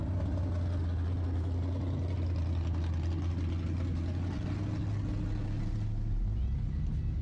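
Car engine running with a steady low rumble, its note changing a little about halfway through.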